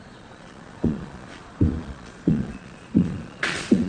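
Footsteps on a bare wooden subfloor: about five low steps starting about a second in, with a short hiss near the end.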